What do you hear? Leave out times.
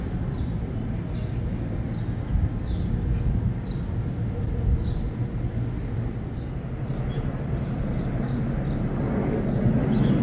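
Small birds chirping over and over in short, quick downward-sliding notes, over a steady low city hum.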